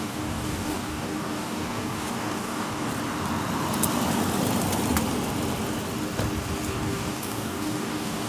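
A car driving slowly past, its engine and tyre noise growing as it draws level about three and a half seconds in, then easing off as it moves away.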